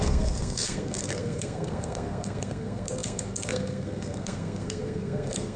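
Sellotape being pressed down to fix a plastic ruler to a plastic drinks bottle: scattered small clicks, taps and brief crinkles of the plastic, with a cluster of clicks near the end.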